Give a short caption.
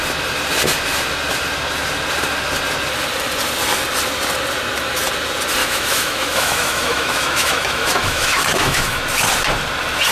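Gear being handled and stowed inside a camper van: scattered knocks, clicks and rustles of fabric bags and organizer pouches, with a steady low hum underneath.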